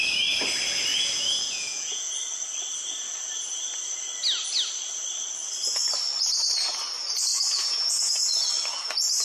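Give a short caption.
Tropical forest ambience: insects keep up a steady high ringing while birds call.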